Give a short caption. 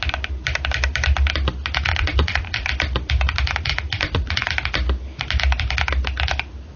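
Fast, continuous typing on a GrayStudio Think6.5 V2 mechanical keyboard with 3204-lubed TEC Zaku switches on a polycarbonate plate, with HammerWorks CRP keycaps: a dense run of key clacks.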